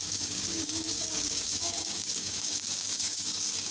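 Potato-and-egg shami kebabs sizzling in oil on a hot iron tawa, a steady frying hiss, with light metallic clicks and scrapes of steel tongs against the griddle.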